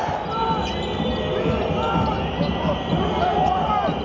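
Arena crowd noise during a basketball game, with a ball bouncing on the court and a few short squeaks.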